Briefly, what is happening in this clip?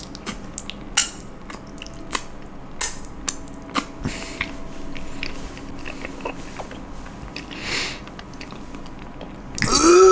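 Crunchy chewing close to the microphone, with many short crackles and clicks of food being bitten and chewed.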